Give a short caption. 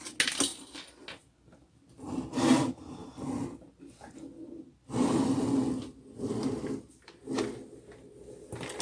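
Aluminum LED light panel being handled and flipped over.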